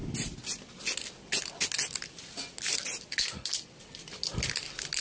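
Aerosol spray-paint can hissing in short, irregular bursts, about one or two a second, as paint is sprayed onto plastic motorcycle fairings.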